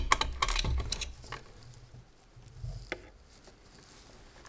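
Electrical cable being pulled out through braided cable sleeving: a run of quick rustles and small clicks over the first second and a half, then a single click about three seconds in, with fainter handling after.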